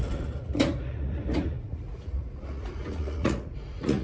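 Three faint clicks, spaced irregularly, as the push button of a stainless steel drinking fountain is pressed, with no water coming out: the fountain is dry.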